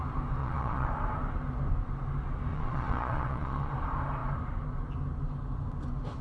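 Car driving at steady speed, heard from inside the cabin: a steady low engine hum and road rumble, with a few faint clicks near the end.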